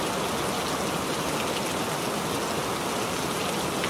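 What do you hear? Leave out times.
Steady rain falling, an even, unbroken wash of drops at a constant level.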